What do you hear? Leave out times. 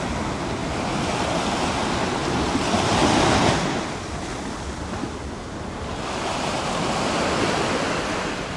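Small Mediterranean waves breaking and washing up a sandy beach.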